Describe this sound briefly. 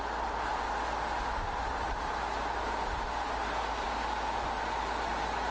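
Car driving at steady speed on asphalt: an even rush of tyre and wind noise with a low rumble underneath.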